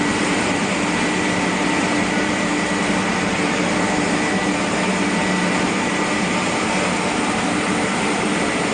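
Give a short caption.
UniVac industrial vacuum loader running steadily: an even rush of air from its vacuum blower under a low hum and a thin, constant high whine.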